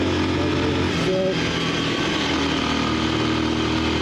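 Bajaj Pulsar 150's single-cylinder engine running at road speed over wind noise, its note shifting about a second in as the bike slows.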